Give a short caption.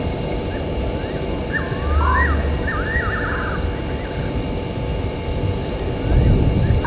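Night bush ambience: insects chirring in a steady, fast-pulsing high trill.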